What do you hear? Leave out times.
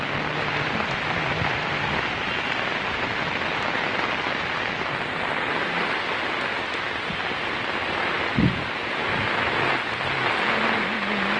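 Heavy rain falling steadily on foliage and surfaces, an even hiss.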